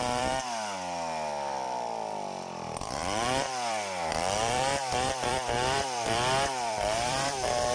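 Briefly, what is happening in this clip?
Stihl 070 chainsaw, a large two-stroke, ripping lengthwise through a log under steady load.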